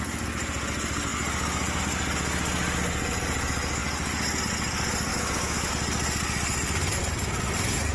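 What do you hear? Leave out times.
Small single-cylinder gas engine of a golf cart conversion, driving a belt torque converter, running steadily after a choked start.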